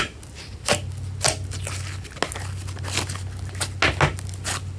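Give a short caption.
Purple slime being peeled and squeezed out of a thin plastic container: the plastic crinkles and the sticky slime crackles and snaps.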